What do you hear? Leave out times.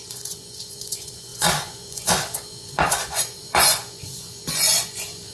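Chef's knife slicing green onions on a wooden cutting board.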